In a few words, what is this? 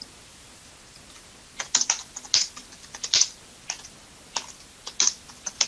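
computer keyboard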